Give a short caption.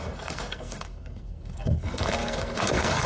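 Packing paper crinkling and rustling as it is pulled and crumpled around plastic armor pieces in a cardboard box.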